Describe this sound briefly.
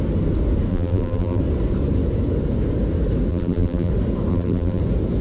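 Steady roar of water pouring over a small concrete weir and churning in the stream below, heavy and low.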